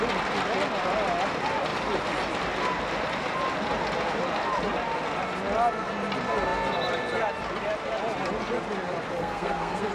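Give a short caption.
Stadium crowd noise: many spectators' voices talking and calling at once.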